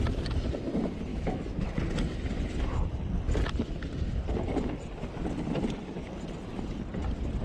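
Mountain bike riding down a muddy trail: tyres rolling over the dirt and the bike rattling over rough ground, with several sharp knocks over bumps, the loudest about three and a half seconds in.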